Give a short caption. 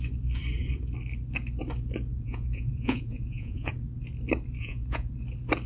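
Close-up chewing of crispy fried food, with many irregular crisp crunches and wet mouth clicks over a steady low hum.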